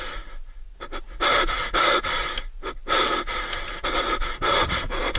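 A person breathing heavily into a microphone: a string of breaths in and out, roughly one a second.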